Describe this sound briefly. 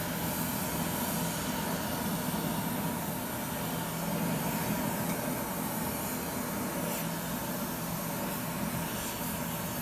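Oxy-fuel torch flame hissing steadily as it heats a steel bar.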